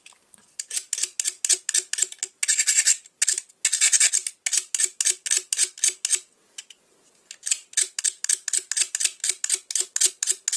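Dirty soldering iron bit being scraped clean, fast back-and-forth rubbing strokes at about five a second with two short pauses, to clear the built-up dirt so the tip heats properly.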